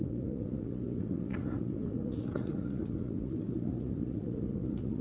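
Steady low room hum with a few faint taps and rustles as tarot cards are handled on a table.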